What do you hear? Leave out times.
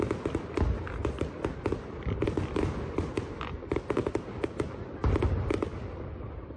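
Aerial fireworks display.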